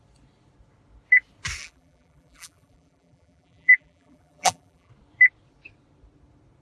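Car infotainment touchscreen giving short high confirmation beeps as it is tapped: three beeps a second or two apart, with a few clicks and taps in between.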